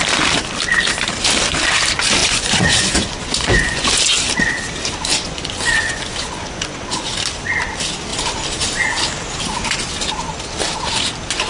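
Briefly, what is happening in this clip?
Stiff, fresh Arenga pinnata palm-leaf strips rustling and scraping in irregular bursts as they are woven by hand into a mat.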